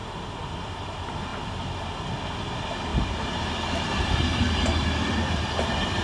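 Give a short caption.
Chiltern Railways Mk3 coaches, led by a driving van trailer and propelled by a Class 68 diesel locomotive at the rear, rolling into the platform.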